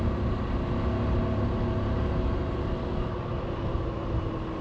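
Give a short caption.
Motorcycle engine running steadily at cruising speed, with wind rush buffeting the microphone.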